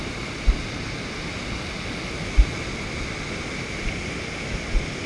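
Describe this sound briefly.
Steady rush of waterfall water.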